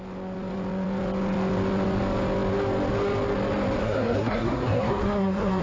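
Spec Miata's four-cylinder engine heard from inside the cockpit under hard acceleration, fading in over the first second and then holding a steady high pitch near 6,000 rpm in second gear. Near the end the pitch drops as the driver shifts up to third, settling near 4,800 rpm.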